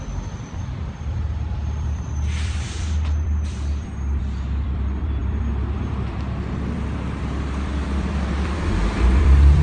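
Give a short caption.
Downtown street traffic with a bus's engine running.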